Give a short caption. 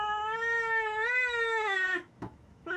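Domestic tabby cat yowling a territorial threat at another cat outside the window: seven long, wavering yowls with short pauses between.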